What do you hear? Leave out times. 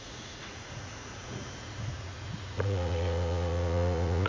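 Vibrating dildo's motor buzzing.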